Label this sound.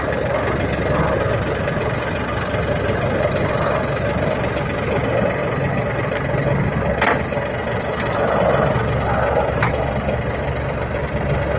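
helicopter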